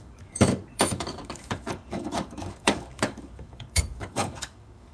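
Small steel parts clinking: caster shims and bolts being handled and fitted to a rebuilt Jaguar upper control arm's ball joint. About a dozen sharp clinks and taps, irregularly spaced, over about four seconds.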